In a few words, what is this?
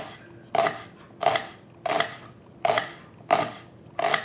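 knife chopping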